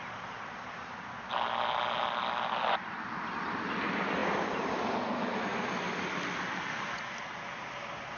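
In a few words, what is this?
road traffic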